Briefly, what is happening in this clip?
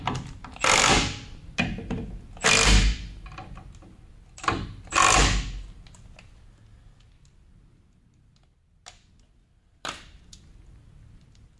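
Cordless impact wrench hammering in a dozen or so short bursts as it runs bolts on the sweeper's brush mount.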